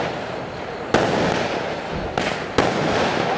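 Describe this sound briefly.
Black Spot 16's, a 16-shot consumer fireworks cake, firing its shots one after another.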